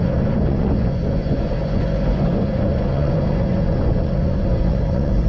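Pickup truck engine running steadily under load while climbing a mountain dirt track.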